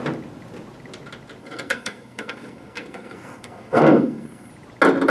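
Light clicks and taps of small metal retaining clips and hardware being handled against a light fixture's metal frame, with one louder, brief scrape about three and a half seconds in.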